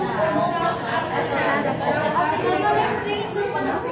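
Several people talking at once in a room: overlapping chatter with no single clear speaker.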